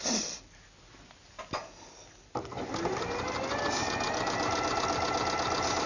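Elna electric sewing machine starting up about two seconds in, its motor whine rising quickly in pitch and then running at a steady speed as it stitches a seam through two layers of fabric. Before it starts there is only a brief soft sound and a faint click.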